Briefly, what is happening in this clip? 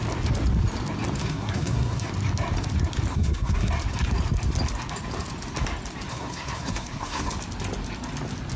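Footsteps of two Great Pyrenees and a person walking on brick paving, the dogs' claws clicking on the bricks in an uneven patter, with some dull low thumps.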